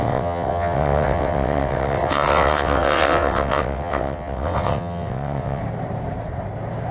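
Off-road 4x4 SUV engine running steadily as it wades through a deep muddy puddle, with water sloshing. A cluster of sharp clicks and knocks comes in the middle.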